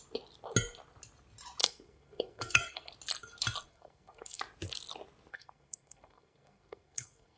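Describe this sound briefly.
Close-miked chewing and slurping of spaghetti noodles.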